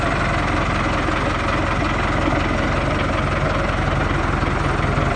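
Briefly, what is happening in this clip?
Fiat Fiatagri 80-90 DT tractor's four-cylinder diesel engine idling steadily.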